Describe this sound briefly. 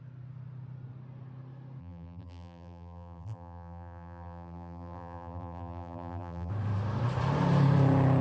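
Rally cars at full throttle climbing a hill road, passing one after another: three loud passes, each engine note rising as the car approaches and dropping in pitch as it goes by, the first the loudest.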